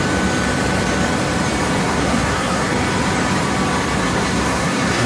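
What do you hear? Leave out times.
Horizontal automatic hydraulic baler running: a steady machine hum.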